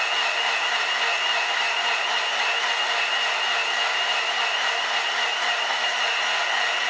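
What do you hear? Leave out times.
Electric mixer grinder blending boiled spinach into a purée.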